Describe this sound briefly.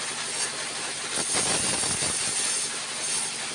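Sawmill band saw running steadily with a high hiss from the blade, with several louder rasping surges as it cuts through wooden slabs fed by hand.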